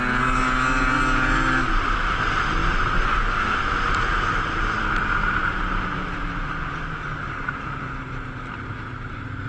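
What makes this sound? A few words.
snowmobile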